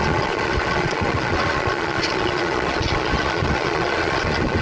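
A steady mechanical hum, like a running motor, with a few faint light rustles or clicks on top.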